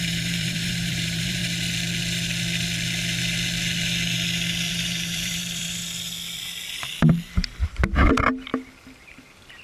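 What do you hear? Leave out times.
Steady mechanical hum of a garden pond's pump heard through the water with the camera submerged, with a strong low tone.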